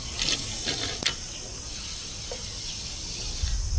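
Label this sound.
insects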